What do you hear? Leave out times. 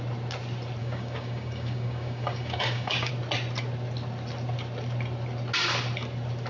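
Cooked mud crab being broken apart by hand and eaten: irregular sharp cracks and snaps of shell, about a dozen.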